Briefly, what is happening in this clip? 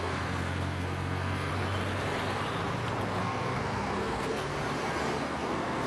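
Street traffic: a motor vehicle's engine hum close by over the steady noise of passing cars.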